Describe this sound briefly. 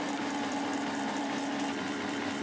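Motor-driven noodle-cutting machine running as dough sheet passes through its rollers and cutter.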